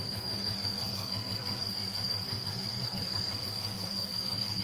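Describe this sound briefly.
Lathe spinning a truck crankshaft as a journal is turned: steady running with a continuous high-pitched whine over a low hum.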